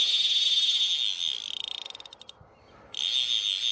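Fly reel drag buzzing as a hooked trout runs line off the spool. The buzz slows into separate clicks about two seconds in, stops briefly, then starts again as the fish runs once more.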